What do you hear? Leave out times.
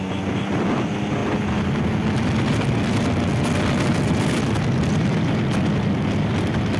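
Benelli Tornado Naked Tre 899's three-cylinder engine accelerating hard on the road.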